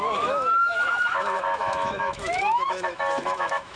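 A vehicle siren wailing, its tone rising in pitch at the start and again in the middle, over shouting voices.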